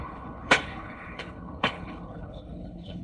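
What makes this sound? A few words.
hammer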